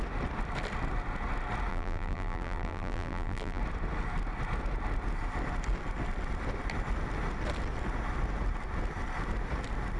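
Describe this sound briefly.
Wind buffeting the microphone of a camera on a moving road bike, with tyre rumble on rough asphalt, a steady loud rushing noise with occasional sharp clicks from bumps in the road.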